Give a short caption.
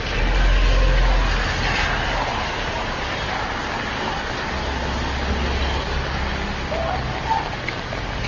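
Steady rain falling on a wet street, with vehicles driving past on the wet road.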